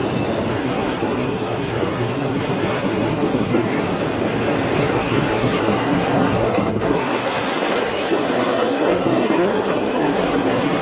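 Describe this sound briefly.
A freight train of enclosed autorack cars rolling past: the steady noise of steel wheels running on the rails.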